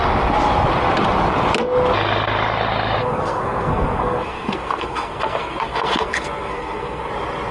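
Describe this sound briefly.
Clicks, knocks and scrapes of hand tools and a plastic tool case being handled, at uneven intervals over a steady outdoor background noise.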